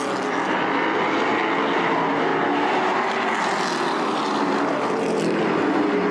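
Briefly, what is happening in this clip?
A pack of Thunder Truck race trucks' engines running at racing speed around an oval, loud throughout. The engine pitch rises and falls over and over, with repeated swells as trucks pass by.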